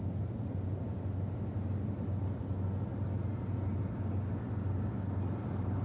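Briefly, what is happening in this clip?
Diesel locomotives of an approaching Union Pacific freight train heard from a distance.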